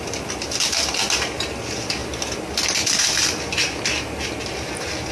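Roasted papad snapping and crackling as it is broken by hand into pieces, in two bursts of rapid brittle clicks about half a second in and about two and a half seconds in.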